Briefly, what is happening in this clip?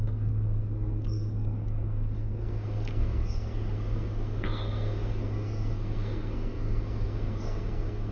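Outdoor background ambience.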